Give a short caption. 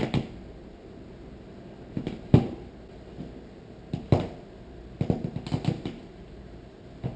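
A black Labrador tearing and chewing at a sofa cushion close to the microphone.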